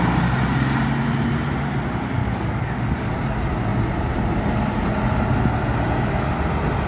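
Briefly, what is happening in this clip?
Road traffic with heavy diesel trucks passing.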